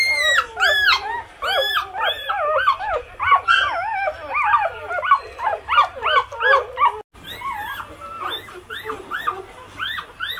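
A litter of newborn Portuguese Water Dog puppies squealing and whimpering, many short high rising-and-falling cries overlapping several times a second. The cries grow softer and sparser in the second half.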